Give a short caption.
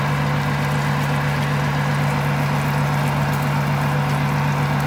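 Electric oven's fan running with a steady low hum and an even hiss over it.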